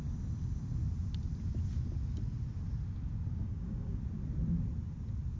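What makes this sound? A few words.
wind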